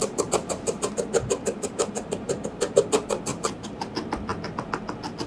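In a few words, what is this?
felting needle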